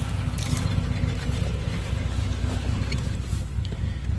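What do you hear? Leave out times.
1989 Chevrolet Celebrity's 2.8-litre V6 idling with a low, uneven running: the engine is misfiring ("cutting up") at idle. The owner has not traced the cause despite new plugs, wires, coils, ignition module and injectors; he suspects the EGR valve or an air leak.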